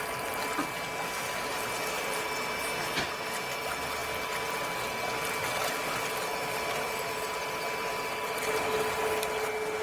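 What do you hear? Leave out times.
CREE MH 108 brushless electric outboard motor running under way, with a steady whine over the churning of its propeller wash.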